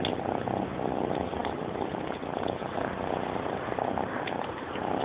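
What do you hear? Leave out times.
An 11-week-old kitten purring steadily as she eats wet pâté food from a dish, with scattered small clicks of eating.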